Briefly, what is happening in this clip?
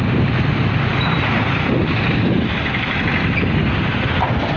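Steady wind rush on the microphone of a moving motorbike, over the bike's running and the road traffic around it.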